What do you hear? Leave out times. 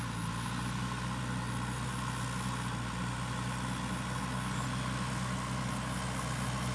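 JCB 3DX backhoe loader's diesel engine running steadily under load while it pushes soil with its front bucket.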